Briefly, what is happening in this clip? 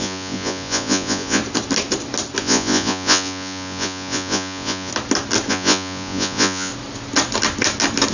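Many quick scratching strokes of a pointed steel tool scraping dried adhesive and green corrosion off the back of a leatherette camera covering.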